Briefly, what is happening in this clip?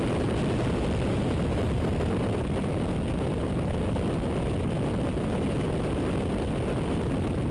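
Open-cockpit Oreca Formula Le Mans prototype at racing speed, heard from an onboard camera. Its engine runs under heavy, steady wind buffeting on the microphone.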